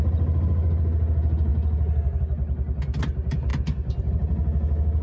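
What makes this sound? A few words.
vehicle engine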